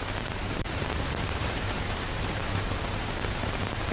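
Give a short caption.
Steady crackling hiss with scattered, irregular clicks and pops, like the surface noise of an old film soundtrack or record.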